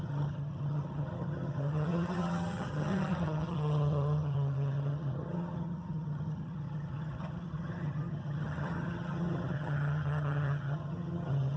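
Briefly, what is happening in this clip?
Demolition derby cars' engines revving up hard and falling back, again and again, with several engines running at once.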